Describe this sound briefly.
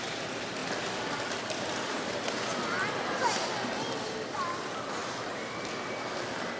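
Ice rink ambience: a steady background hubbub of indistinct voices, with a few light knocks and clinks scattered through.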